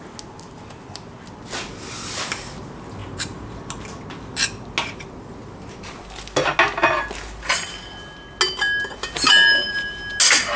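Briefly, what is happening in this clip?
Metal candy-making tools clinking, knocking and scraping on a work table as hard candy is worked by hand.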